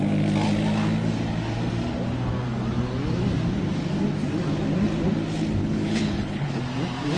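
Small quad bike (ATV) engine running at a steady pitch, with a constant hum.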